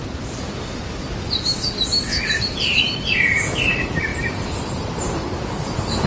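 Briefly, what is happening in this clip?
Wild songbirds singing, short chirping phrases that come and go in bursts, over a faint steady outdoor hiss.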